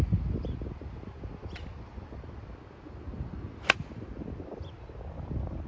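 Golf club striking a ball once, a sharp click about three and a half seconds in, with a fainter click of another shot just before two seconds. Wind rumbles on the microphone throughout, gusting just after the start.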